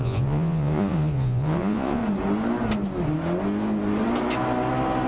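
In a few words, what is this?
car engine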